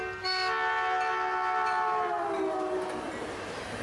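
Caltrain horn sounding a long blast from the approaching train. It starts about half a second in and its chord drops in pitch as the train passes, ending around three seconds in. Then comes the rushing rumble of bi-level passenger coaches going by on the rails.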